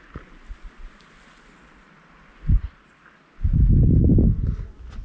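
Footsteps on a stone mountain path, a few scattered taps and scuffs, with a low buffet of wind on the microphone lasting about a second, starting about three and a half seconds in.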